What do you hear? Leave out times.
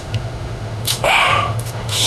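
Slurping and chewing a forkful of instant ramen noodles.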